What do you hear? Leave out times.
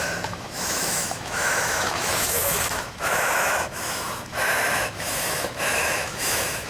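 Puppeteers audibly breathing in and out together as the vocalised breath of a fabric puppet.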